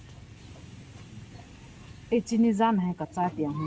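A woman's voice speaking, starting after about two seconds of low background.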